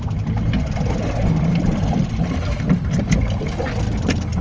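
Boat's outboard motor running steadily at low speed, a low rumble, with a few short clicks about three seconds in.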